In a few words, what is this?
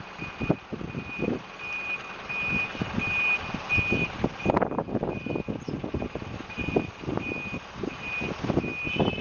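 reversing alarm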